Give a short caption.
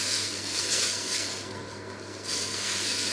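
Oil sizzling in a hot black steel pan on a hob, over a steady low hum.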